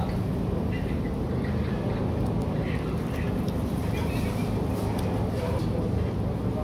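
Restaurant background noise: a steady low hum with indistinct voices and a few faint clicks.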